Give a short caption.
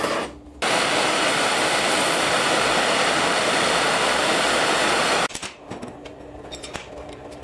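Workshop power tools on steel.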